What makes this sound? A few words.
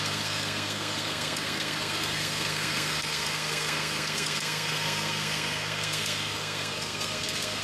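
riding mower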